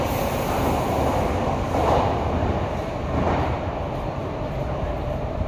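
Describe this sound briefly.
Odakyu electric commuter train pulling out of an underground station: its motors whine with a pitch that rises slowly as it gathers speed, over wheel rumble and a few knocks from the wheels on the rails.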